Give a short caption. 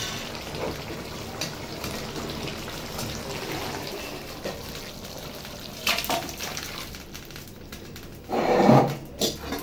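Metal spoon knocking and scraping against a metal kadai and a steel serving bowl, in scattered clinks.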